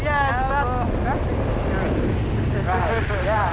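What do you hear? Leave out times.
Wind blasting across the camera microphone during a tandem skydive.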